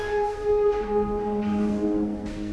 the Dominican Monastery, Ptuj - cloister, ambience
harp, steps, small talks, birds from outside ...
Ptuj, Slovenia